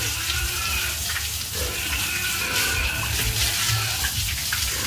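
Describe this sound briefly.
A jet of water from a hose spraying and splashing onto a wet concrete floor and wooden pen boards, a steady hiss with a low rumble underneath.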